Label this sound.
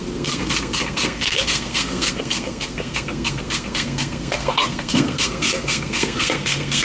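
spray bottle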